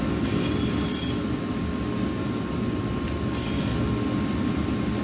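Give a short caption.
Glass threads cracking and pinging as they cool on stainless steel, heard as short spells of rapid ticking and tinkling several times, over a steady low roar.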